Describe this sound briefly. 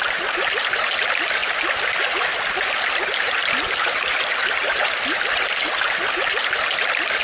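Saltwater aquarium's water circulation running: a steady trickling, bubbling rush of water with a dense crackle of small bubbles.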